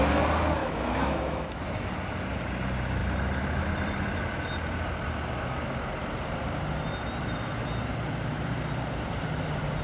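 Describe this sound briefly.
Unimog off-road trucks' diesel engines running at low speed as they crawl over steep dirt mounds.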